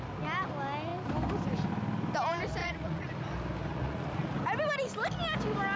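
A vehicle's motor running steadily, with a child's high voice calling out in short bursts three times.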